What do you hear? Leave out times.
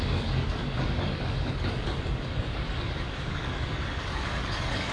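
Freight train rolling past on the main line: a steady rumble of cars with wheels clicking over the rail joints.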